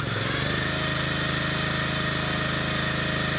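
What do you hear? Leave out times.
Grain auger's small engine running steadily.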